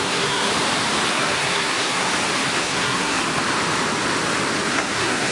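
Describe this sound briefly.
Ocean surf: a steady, loud rush of breaking waves, even throughout with no distinct pauses or surges.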